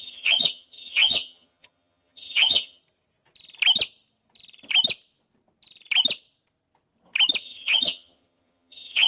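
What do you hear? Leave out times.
Prenjak kepala merah (ashy tailorbird) calling.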